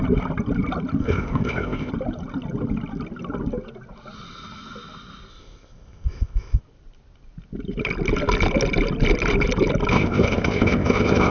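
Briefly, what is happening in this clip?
Scuba diver breathing through a regulator underwater, heard from a camera in the diver's own mask.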